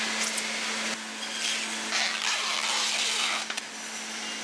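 Processing-plant machinery running with a steady hum under loud, even mechanical noise and some brief clatter.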